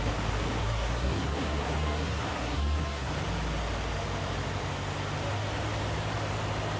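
1968 MGC GT's three-litre straight-six engine running with a steady low note as the car is driven slowly forward.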